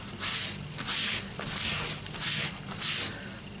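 A sponge rubbed in short back-and-forth strokes over a rubber stamp, about five swishes, one every half second or so, wiping the stamp clean after use.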